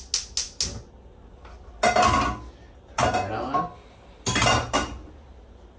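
Cookware being handled on a gas stovetop: a quick run of sharp metal clicks, then three louder clatters of pots and pans being moved and knocked.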